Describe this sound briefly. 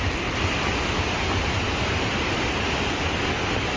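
Loud, steady rush of water falling over a dam.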